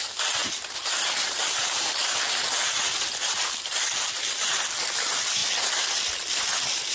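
Footsteps walking through thick dry fallen leaves: a continuous rustle with a crunch at each step, about every half second.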